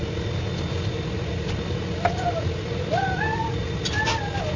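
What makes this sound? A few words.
child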